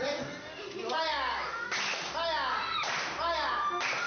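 A class of schoolchildren clapping together in a patterned classroom clapping routine. Sharp claps alternate with rising-and-falling group voices roughly once a second.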